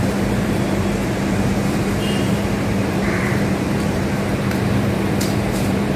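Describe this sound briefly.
Steady machine hum with one constant low tone over a low rumble, unchanging.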